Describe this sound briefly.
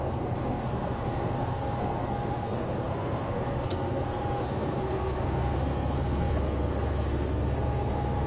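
Semi-truck cab interior at highway speed: the diesel engine drones steadily under an even haze of road and wind noise.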